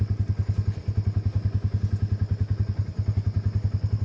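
Engine of the Ranger utility vehicle idling close by, a steady, even low throb of about a dozen pulses a second.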